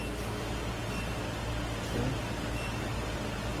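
Hydraulic power pack of a 100-ton coin press running with a steady low hum, and a few faint short beeps as values are keyed into its touchscreen panel.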